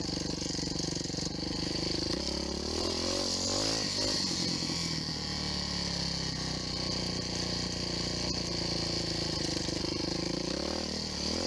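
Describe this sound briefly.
Engine of an off-road vehicle running steadily under way, its revs dipping and picking back up briefly several times.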